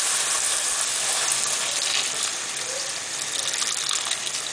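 Water pouring in a steady stream from a kettle into a cast-iron casserole pot, filling it over browned beef and gradually getting quieter.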